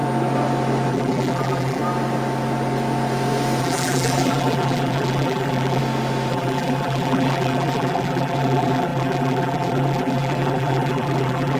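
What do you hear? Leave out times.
CNC vertical milling machine at work, with a steady machine hum throughout.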